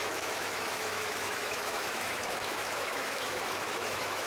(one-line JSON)
{"title": "Differdange, Luxembourg - Underground mine", "date": "2015-11-22 11:30:00", "description": "A deep underground mine ambience, walking in water, mud and abandoned tunnels.", "latitude": "49.52", "longitude": "5.86", "altitude": "405", "timezone": "Europe/Luxembourg"}